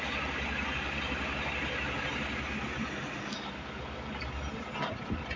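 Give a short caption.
Diesel engines of an excavator and a backhoe loader running steadily in a low drone.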